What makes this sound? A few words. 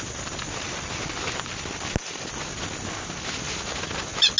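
bird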